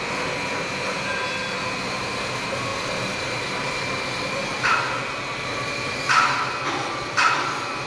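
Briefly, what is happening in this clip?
Hydraulic die spotting press running with a steady whining hum.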